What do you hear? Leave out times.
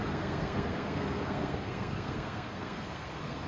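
Water rushing and churning in a canal lock chamber as it fills.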